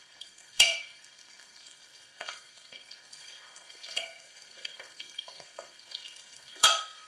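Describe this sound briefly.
Pieces of spice-coated goat meat deep-frying in hot oil in a stainless-steel pot: a steady sizzle full of small crackles, meat freshly added to the oil. A few sharp, ringing clinks cut through it.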